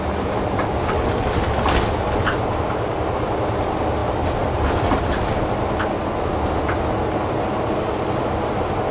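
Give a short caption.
Bus cabin while driving: steady engine hum and road noise.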